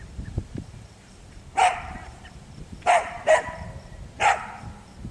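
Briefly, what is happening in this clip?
Belgian Sheepdog barking while herding sheep.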